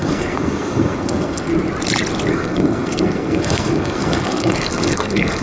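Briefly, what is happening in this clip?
Water trickling and splashing from a mesh keepnet as crucian carp are let back into the river, with scattered sharp clicks.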